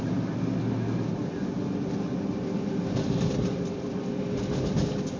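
Car driving slowly over a snow-covered road, heard from inside the cabin: a steady low rumble of engine and tyres. A few knocks from about three to five seconds in as the tyres cross the railroad tracks.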